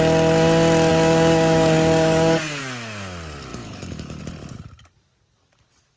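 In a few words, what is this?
brush cutter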